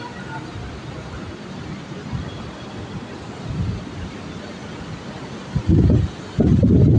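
Steady city traffic noise, with a brief vehicle horn toot right at the start. Near the end, wind hits the microphone in two loud low rumbles, the second longer.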